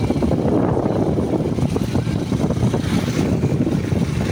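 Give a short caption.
Motorcycle engine of a Philippine tricycle (motorcycle with sidecar) running steadily as it rides along the road, with a continuous low rumble.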